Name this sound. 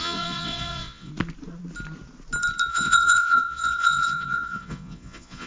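lamb and bell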